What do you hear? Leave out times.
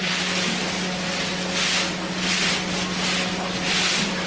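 Pitchfork working straw bedding in a horse stall.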